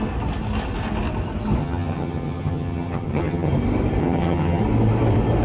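Vintage streetcar No. 582 passing close by on street track, its wheels running on the rails with motor and running-gear noise. About halfway through it gets louder, with a steadier low hum.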